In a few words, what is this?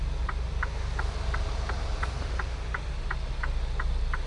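turn signal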